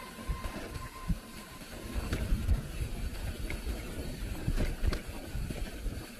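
Mountain bike riding along a trail: a steady rushing noise with scattered knocks and rattles from the bike.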